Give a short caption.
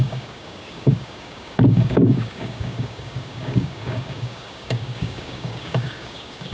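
Ridgid Gen5X 18V cordless impact driver driving screws into a two-by-four and plywood.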